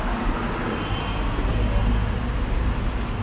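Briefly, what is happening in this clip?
City road traffic passing on a multi-lane street, with a bus, cars and motor scooters going by: a steady low rumble of engines and tyres.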